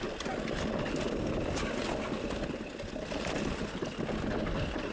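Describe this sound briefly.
Mountain bike descending a rough dirt trail: steady rush of wind and tyre noise on the camera microphone, broken by frequent knocks and rattles as the bike hits bumps.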